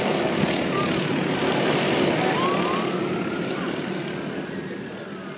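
Racing go-kart engines buzzing as several karts lap the track, the engine note rising and falling and the sound fading steadily as they move away.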